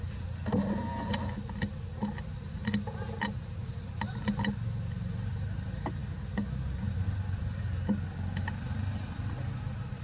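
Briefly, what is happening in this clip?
Outdoor ambience.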